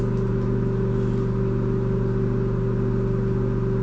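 A steady low machine hum made of several held tones, unchanging throughout, with a few faint soft ticks near the start.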